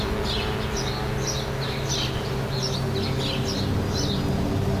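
Small birds chirping in short repeated calls over a low steady drone.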